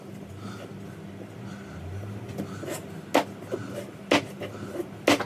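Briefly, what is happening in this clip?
Knife cutting apples into pieces on a cutting board: irregular sharp knocks of the blade striking the board, in small clusters with pauses between them.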